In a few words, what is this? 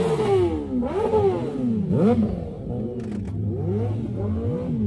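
motorcycle engine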